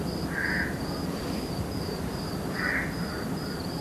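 Crickets chirping as faint background ambience: a high, regularly pulsing trill, with three short lower chirps scattered through.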